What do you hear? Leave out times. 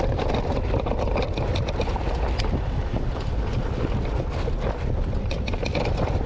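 Wind buffeting the microphone over the rolling noise of an ONYX RCR electric moped riding a rocky dirt trail, with frequent small knocks and rattles from the rough ground.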